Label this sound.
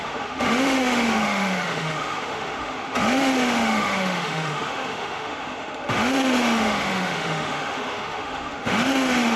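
food processor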